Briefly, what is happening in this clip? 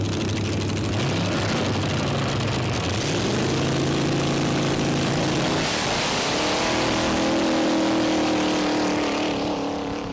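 Twin-engine dragster with open exhaust headers running at idle.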